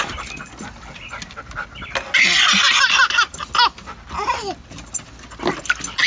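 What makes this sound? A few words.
dog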